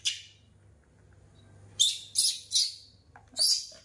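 Baby macaque giving short, high-pitched squealing cries: one near the start, then three in quick succession about two seconds in and a longer one near the end. These are the impatient begging calls of a baby wanting its milk.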